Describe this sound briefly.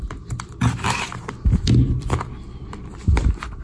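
Shrink-wrapped hockey card hobby box being handled on a table: a few knocks against the tabletop.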